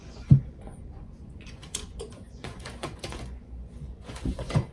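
Scattered light clicks and taps of small objects being handled at a table, with a dull knock about half a second in, a run of quick clicks in the middle and two more knocks near the end.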